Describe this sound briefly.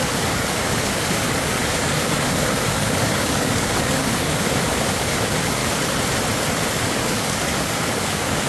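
Mountain stream rushing over rocks and boulders, a steady noise of close white water.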